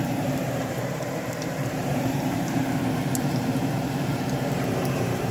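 Hot oil sizzling around moong dal fritters shallow-frying in a pan, with a few sharp pops over a steady low hum.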